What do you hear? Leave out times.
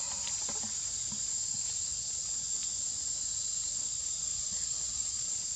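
Steady high-pitched drone of insects, with a few light clicks over it.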